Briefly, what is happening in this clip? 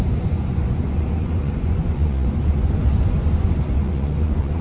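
Volvo B9TL double-decker bus running at cruising speed, heard from inside on the upper deck: a steady low rumble of the six-cylinder diesel engine and road noise.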